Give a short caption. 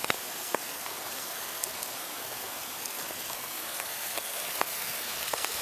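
Steady rain falling in woodland, a constant hiss with many sharp, separate taps of raindrops landing close by.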